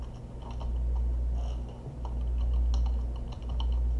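Computer keyboard typing: a scatter of light key clicks, over a steady low hum.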